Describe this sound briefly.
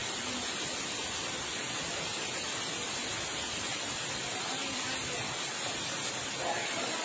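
Steady rush of fast-flowing muddy water, an even hiss-like noise that keeps the same level throughout.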